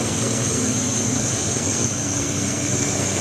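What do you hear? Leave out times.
Diesel engine of a heavy three-axle truck loaded with steel rods, labouring steadily as it climbs a steep hairpin grade, with a steady high-pitched whine over the engine note.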